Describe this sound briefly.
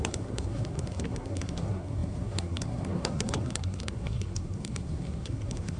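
Wood fire crackling in a fireplace: a steady low rumble with frequent sharp pops and snaps at irregular intervals.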